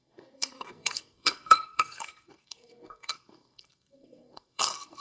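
Metal spoon clinking and scraping against a small stainless steel bowl while eating from it: a run of sharp clinks in the first couple of seconds, another a little later, and a louder one near the end.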